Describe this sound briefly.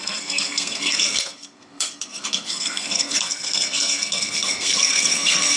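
A metal utensil stirring yeast into milk and water in a mixing bowl, scraping and clinking against the bowl.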